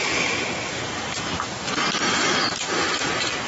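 A handful of faint, scattered clicks of plastic parts of a Transformers action figure being handled and fitted, over near-silent room tone.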